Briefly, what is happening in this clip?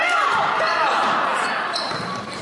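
Basketball dribbled on a hardwood gym floor during a youth game, with players and spectators shouting over it, all in a large, echoing gymnasium.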